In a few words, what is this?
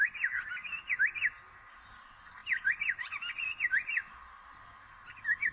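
bird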